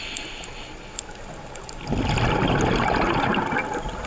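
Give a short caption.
Scuba breathing through a regulator, heard underwater.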